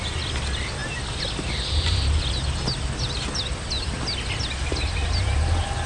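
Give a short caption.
Countryside ambience: birds chirping and calling again and again, over a low wind rumble on the microphone that swells in gusts.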